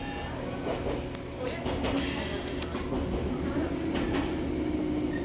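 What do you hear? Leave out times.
Running sound of a JNR 123 series electric railcar heard from inside the car: a steady rumble of wheels and running gear with a wavering motor-like tone.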